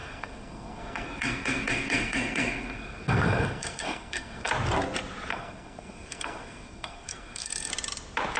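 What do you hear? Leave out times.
Sharp metal taps from a hammer on a punch knocking back locking tabs on a Centurion tank gearbox flange.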